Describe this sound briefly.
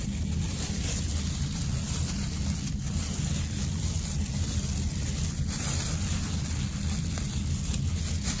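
Steady low background hum with a faint high hiss, broken by a few faint clicks.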